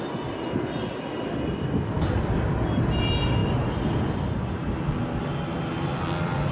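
Steady rumble of a jet aircraft's engines.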